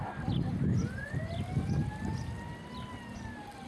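A siren wailing: one slow rising tone that climbs for about three seconds and then begins to fall. Short high chirps are scattered through it.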